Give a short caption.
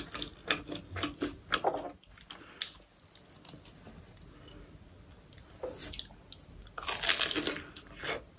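Close-miked crunching and chewing of a sugar-coated Korean corn dog (Myungrang hotdog), the crisp crust and sugar crackling in many small clicks.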